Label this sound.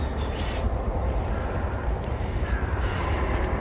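outdoor ambience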